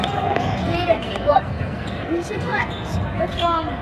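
Echoing gym din of crowd chatter with a basketball bouncing on the court, and a sharp thump right at the start.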